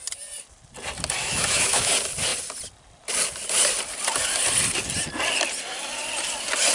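Traxxas TRX-4 RC crawler on a 3S battery driving in bursts of throttle, its electric motor and drivetrain whirring and its tyres churning through slushy snow as it climbs a snowbank. It pauses briefly about two and a half seconds in, then drives on.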